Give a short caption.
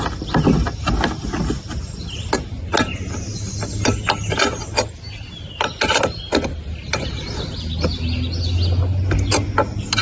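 Irregular clicks, taps and knocks of roof-rack crossbar hardware being handled and fitted, over a faint low hum.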